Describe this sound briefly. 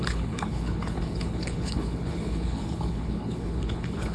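Dog biting and chewing watermelon from a hand.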